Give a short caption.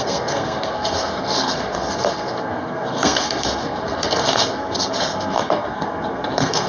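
Waterproof canvas binding rustling and scraping under the hands as it is folded over the seam and pressed down onto double-sided tape, with scattered light clicks and taps.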